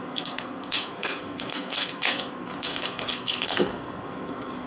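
Plastic squeeze bottle of chocolate syrup being handled and squeezed: a quick, irregular run of sharp clicks and pops for about three seconds, then one more click near the end.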